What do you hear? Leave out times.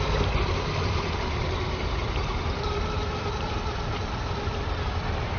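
Axial SCX10 II radio-controlled crawler's electric motor and gears whining as it drives through shallow creek water.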